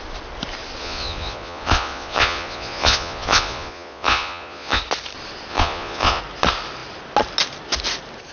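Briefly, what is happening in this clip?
Wood being chopped with a blade.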